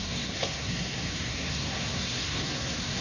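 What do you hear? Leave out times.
Chopped tomatoes sizzling in hot oil and spice masala in a stainless steel wok, a steady frying hiss.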